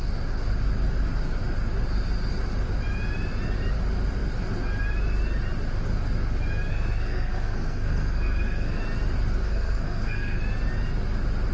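Steady low rumble of a London double-decker bus's engine and road noise, heard from inside on the upper deck. A faint short rising tone repeats about every two seconds through most of it, with a brief knock at the very start.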